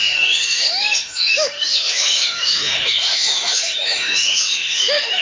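Oriental magpie-robin (kacer) singing rapid, varied chirps and whistles amid many other birds singing at once, a dense unbroken chorus.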